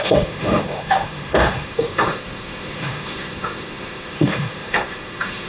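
A handful of light clicks and knocks as acrylic paint bottles are capped and set down on a table, the sharpest about one and a half seconds in.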